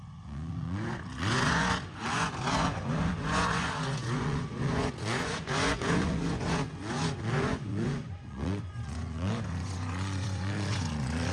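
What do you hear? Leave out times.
A mega truck's big engine revving hard and repeatedly, its pitch climbing and dropping with each throttle blip.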